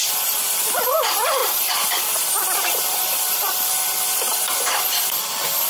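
Clicks and small rattles from a steel tape measure being handled against a wooden board, with a sharp click about a third of half a second in and another near the end. About half a second in there is a brief wavering whine.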